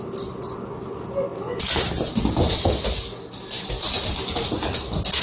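A small dog's claws tick lightly on a wood-laminate floor. From about one and a half seconds in comes a much louder, rapid patter and scuffing as the dog scampers across a hardwood floor.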